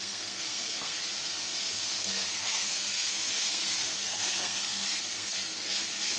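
Banana flower frying in oil in an iron kadai, a steady sizzle, with a metal spoon stirring and scraping through it, busiest from about two seconds in.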